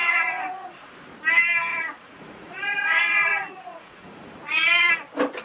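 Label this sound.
cat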